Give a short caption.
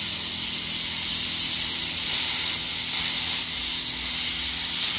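Steady, loud hiss of a cutting torch burning through the steel suspension brackets on a Jeep JL frame, with sparks flying.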